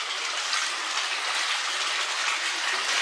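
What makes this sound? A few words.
running water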